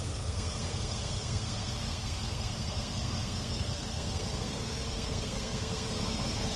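Jeep Grand Cherokee WJ's 4.7-litre PowerTech High Output V8 idling steadily with the hood open, purring like a kitten.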